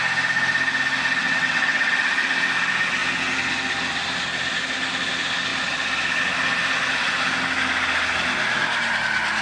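Tractor engine running steadily at idle, with a high steady whine over it that dips slightly in pitch near the end.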